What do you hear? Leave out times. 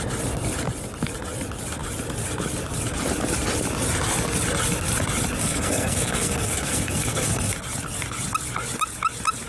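A fire thong sawn rapidly back and forth under a split piece of dry wood, making a rhythmic rasping rub.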